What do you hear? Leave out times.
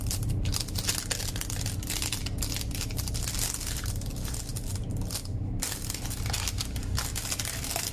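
Parchment paper baking cup crinkling and rustling as hands flatten it and fold it into a small envelope, with several brief pauses between handlings.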